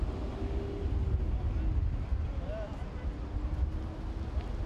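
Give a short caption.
Road traffic: vehicle engines running.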